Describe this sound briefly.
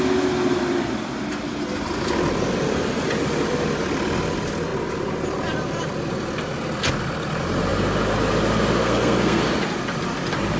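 JCB backhoe loader's diesel engine running while the backhoe arm digs.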